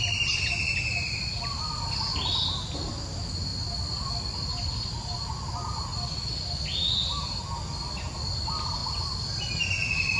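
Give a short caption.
Outdoor tropical forest ambience.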